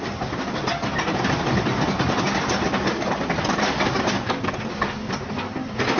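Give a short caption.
Komatsu PC130 excavator's diesel engine running with a steady hum while the boom and bucket are worked hydraulically.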